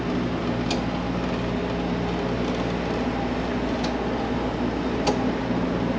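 Steady low hum of a ferry's ventilation and onboard machinery, with three faint light clicks spread across it.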